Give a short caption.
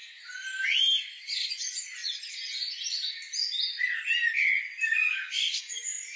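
Several songbirds singing together: a busy chorus of overlapping chirps, short trills and whistles, all high-pitched with no low sound under them.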